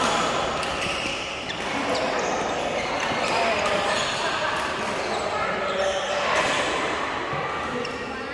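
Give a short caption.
Busy indoor badminton hall: people talking and calling across the courts, with repeated sharp racket strikes on shuttlecocks echoing in the large hall.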